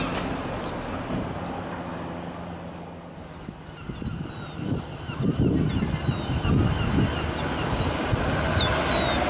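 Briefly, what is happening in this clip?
Road traffic noise, with vehicles passing that swell and fade.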